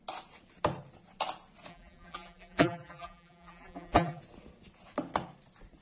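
Ragi dough being kneaded by hand in a metal kadai: irregular knocks and light scrapes as the dough ball is pressed and turned against the pan, with a few louder knocks.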